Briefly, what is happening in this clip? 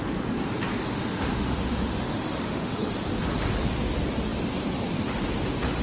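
Flash-flood torrent of muddy water rushing past, a steady loud rush.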